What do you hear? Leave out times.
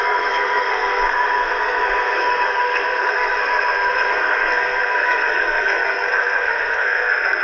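Sound decoder in a Dapol OO gauge Class 59 model locomotive playing its recorded two-stroke diesel engine sound through the model's small speaker: a steady engine drone with a high whine over it, thin and without bass.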